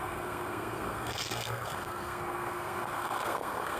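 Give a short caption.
Footsteps and crackling, scraping handling noise on dry leaves and burlap over a steady hiss, with scattered sharp clicks.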